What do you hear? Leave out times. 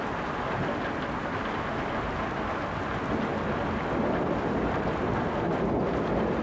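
Heavy rain pouring steadily during a thunderstorm.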